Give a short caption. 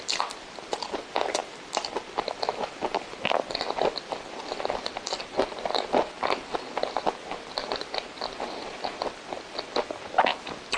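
Close-miked eating sounds: a person biting and chewing soft coconut-coated milk custard rolls topped with nuts, with many small wet mouth clicks.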